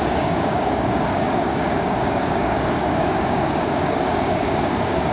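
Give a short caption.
Jordan River rapids, water rushing over rocks in a strong flow, a steady loud rush with no break.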